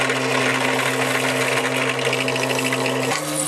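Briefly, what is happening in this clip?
Belt grinder running while curved knife-handle pieces are pressed against the abrasive belt and shaped.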